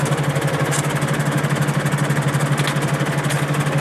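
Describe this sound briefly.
Red International tractor's diesel engine running steadily at low revs, heard from inside its cab, with an even, fast throb.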